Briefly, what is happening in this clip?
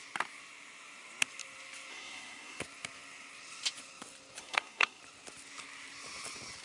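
Honey bees buzzing around opened hives in a steady hum, with scattered sharp knocks and clicks as wooden hive boxes are handled during the honey harvest.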